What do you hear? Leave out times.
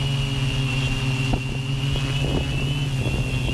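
Multirotor drone's brushless motors and propellers running steadily in flight, heard close up from on board: a steady low hum with a high motor whine over it. Gusty wind buffets the microphone underneath.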